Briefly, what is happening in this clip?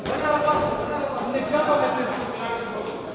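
Shouting voices echoing in a large sports hall during an amateur boxing bout, loudest in several spells, with scattered sharp thuds of gloved punches landing.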